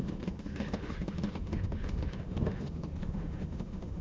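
Footsteps on the wooden planks of a pier, an irregular run of light knocks over a steady low rumble.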